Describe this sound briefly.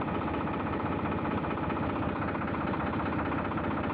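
Diesel tractor engine running steadily, just started.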